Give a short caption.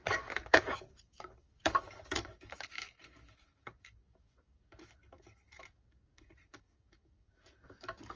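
Clicks and clatters of thin metal cutting dies, plastic cutting plates and card being set down and arranged on a desk to make up a die-cutting sandwich. There are two spells of handling with a quieter lull between them.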